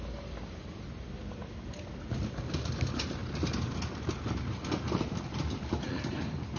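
Small wheels of a hand-pushed cart trolley rattling and clattering over the pavement, a dense run of quick knocks starting about one and a half seconds in. Before that there is a low steady hum.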